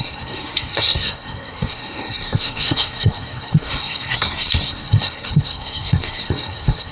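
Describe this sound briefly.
Computer mouse clicks and desk handling noise: faint irregular clicks and soft taps over a steady hiss with a thin high tone.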